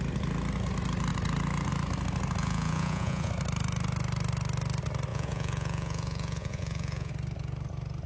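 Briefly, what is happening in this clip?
Engine starting.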